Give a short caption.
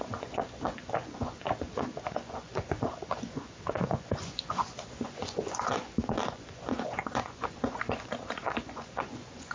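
Crunching and chewing while eating spoonfuls of cookies-and-cream tiramisu topped with Oreo crumbs and white chocolate pieces.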